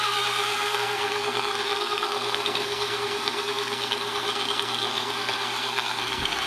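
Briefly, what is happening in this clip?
Corded electric drill running steadily in reverse, spinning a big-block Ford's oil pump through a priming tool down the distributor hole to prime the oil system.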